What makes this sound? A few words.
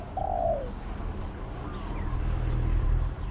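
dove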